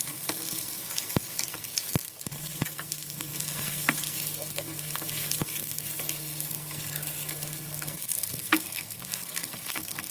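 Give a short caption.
Egg-coated tofu-and-Spam sandwiches sizzling steadily as they fry in olive oil in a frying pan.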